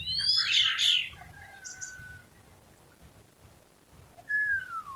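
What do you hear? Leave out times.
Birdsong.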